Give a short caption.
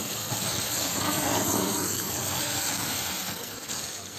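Cock Brand silver rain pencil firework, a hand-held sparkler torch, burning with a steady fizzing hiss as it throws sparks.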